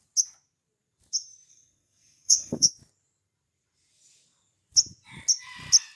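Male olive-backed sunbird giving a string of sharp, high chirps, about eight, at irregular intervals. Low thuds and a short rattle come with the later chirps as the bird moves about its wire cage.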